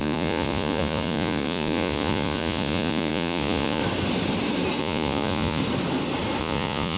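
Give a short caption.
A train running past on the tracks at a steady speed: a continuous, even rolling noise of wheels on rails.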